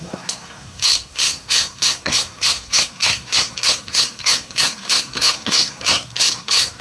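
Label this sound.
ratchet wrench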